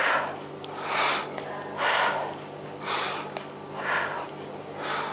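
A woman breathing audibly in a steady rhythm, about one breath a second, paced to her repetitions of alternating lying dumbbell triceps extensions.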